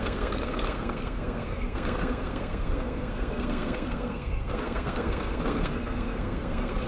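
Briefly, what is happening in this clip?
Mountain bike ridden along a dirt singletrack: a steady rush of tyre and wind noise, with a few sharp knocks from the bike over bumps.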